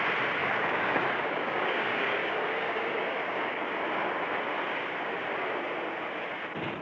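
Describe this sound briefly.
Rough industrial rumble of hot coke being dumped from the coke ovens into a quenching car.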